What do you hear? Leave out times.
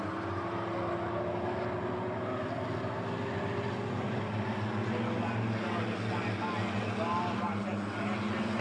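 Small short-track stock cars racing around an asphalt oval, their engines running hard and rising and falling in pitch as they lap.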